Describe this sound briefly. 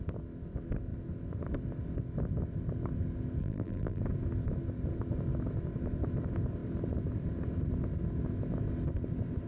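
A boat's outboard motor running steadily as the boat heads across the lake, with wind buffeting the microphone and scattered sharp knocks.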